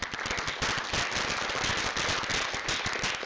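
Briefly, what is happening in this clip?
Audience applause.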